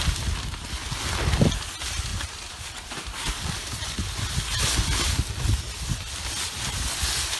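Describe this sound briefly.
Rustling and crinkling of the Marmot Tungsten UL 1P tent's fabric as it is handled, lifted and gathered up while being taken down, loudest in a few sharp handling bursts.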